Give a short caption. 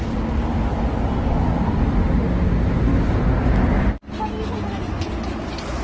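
Busy city street ambience.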